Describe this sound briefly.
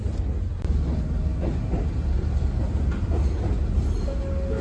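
Kōnan Railway Ōwani Line electric train running, heard from inside the passenger car: a steady low rumble with scattered wheel clicks over the rail joints.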